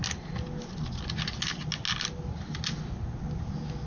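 Light metallic clicks and taps of bolts and the transmission control module shifting against the RE5R05A automatic transmission's valve body as the module is lifted off, with a quick cluster of sharper clicks about two seconds in.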